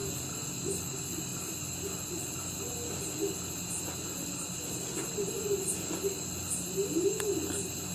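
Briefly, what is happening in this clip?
Crickets trilling faintly and steadily at a high pitch, with faint low wavering sounds coming and going underneath.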